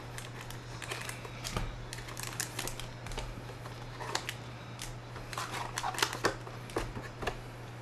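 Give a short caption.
Foil-wrapped Prizm Draft Picks basketball card packs crinkling and knocking against their cardboard hobby box as they are pulled out and laid down, in scattered clicks and rustles. A steady low hum runs underneath.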